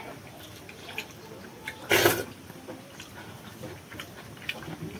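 Close-up sounds of eating pakhala (rice soaked in water) by hand: small wet clicks and smacks of fingers, mouth and watery rice, with one louder, brief wet noise about two seconds in.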